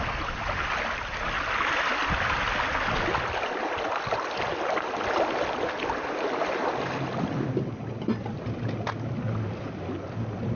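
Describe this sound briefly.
Rain falling on a canoe and the water around it.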